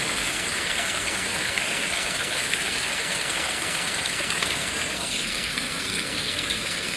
Im Wolfsbachtal an einem kleinen Bach unter einer Fussgängerbrücke. Das Plätschern des Wassers in der waldigen Stille mit Vogelgesang an einem milden Frühlingstag.
In the Wolfsbachtal art a small stream under a pedestrian bridge. The sound of the water in the silence of the forrest with birfds singing at a mild spring day.
Projekt - Stadtklang//: Hörorte - topographic field recordings and social ambiences
Essen, Germany, 18 April 2014, 17:30